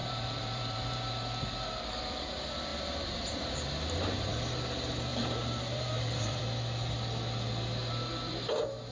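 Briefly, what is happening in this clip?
Diesel engine of a grapple skidder working under load as it drags a turn of logs up onto the road.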